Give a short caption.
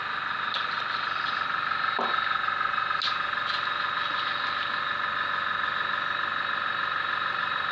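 A few short, light knocks and clicks of plastic mixing cups and dye bottles being handled on a table.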